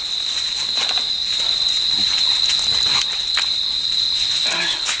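Crickets trilling in one steady, unbroken high-pitched tone, with a few soft clicks and scrapes of food being handled in a metal pan over the fire.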